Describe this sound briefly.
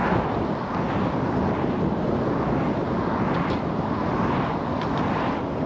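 Car driving on city streets: steady road and wind noise.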